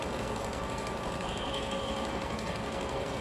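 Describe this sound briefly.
Steady hum of a standing WAP7 electric locomotive's auxiliary machinery running, with a constant tone over a dense mechanical noise and no knocks.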